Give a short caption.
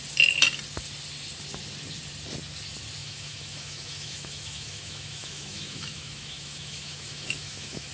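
Oil sizzling faintly in a pan, a steady hiss under a low hum, with a few light clicks and taps as the fried fish is picked apart on a glass plate.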